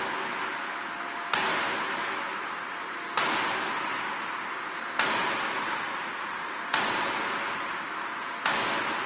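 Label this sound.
forging hammer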